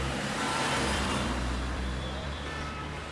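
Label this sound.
vehicle engine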